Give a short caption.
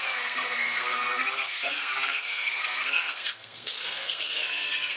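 Handheld power tool spinning an abrasive stripping disc against car body panel steel, grinding paint off down to bare metal.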